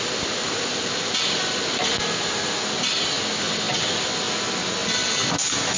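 Inline ink-marking printer for PVC pipe cycling, its printing head shuttling back and forth over the inked plate with a few short hisses of air and a sharp click, over steady machine noise.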